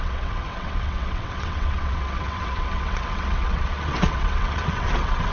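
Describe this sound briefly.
Class 158 diesel multiple unit running slowly past with a low engine rumble and a steady, slightly wavering whine, growing louder as the train draws nearer.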